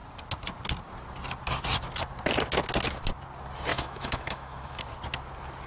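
Lightweight alloy tent pole sections clacking and clicking together as the pole is unfolded and joined. The clicks are sharp and irregular, with a dense run of them around one and a half to two and a half seconds in.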